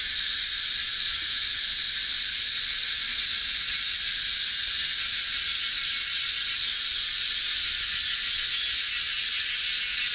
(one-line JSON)
{"title": "華龍巷, 南投縣魚池鄉 - Faced with the forest", "date": "2016-06-08 08:06:00", "description": "Faced with the forest, Cicada sounds", "latitude": "23.93", "longitude": "120.89", "altitude": "754", "timezone": "Asia/Taipei"}